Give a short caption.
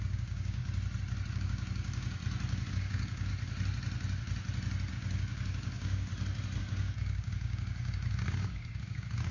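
Ducati Scrambler's air-cooled L-twin idling steadily through an HP Corse GP07 aftermarket exhaust, a deep even burble.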